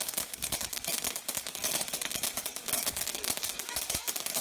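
Consumer firework going off on a stepladder, spraying sparks and popping small stars, with a rapid, continuous crackle of many small cracks.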